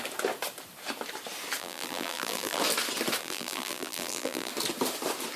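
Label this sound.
puppies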